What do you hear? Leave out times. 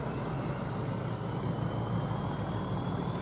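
Class 37 diesel locomotive passing close, its engine running hard with a high whine that climbs in pitch.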